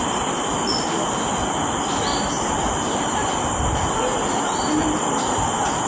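Steady high-pitched drone of tropical forest insects, with a few faint short chirps over a low even background noise.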